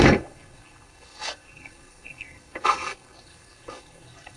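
A single loud thump, followed by two faint, brief rustles.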